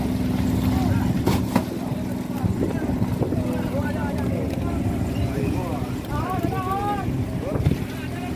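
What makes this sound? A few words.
boat engine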